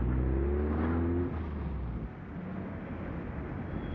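Car engine accelerating, its pitch rising over the first second and a half. It then eases off to a quieter, lower running sound as the car drives on.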